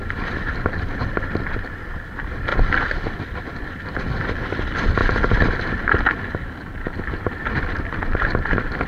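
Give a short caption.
Specialized Enduro mountain bike rattling over a rocky dirt trail on a descent: tyres rolling on dirt and stones, with irregular knocks and clatters from the bike, over a steady rush of wind on the microphone.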